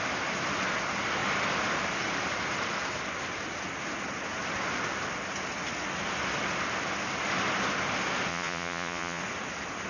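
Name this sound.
rain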